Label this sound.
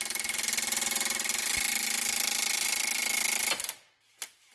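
impact wrench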